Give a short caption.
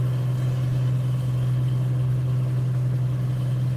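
A machine's motor running with a steady, unchanging low hum.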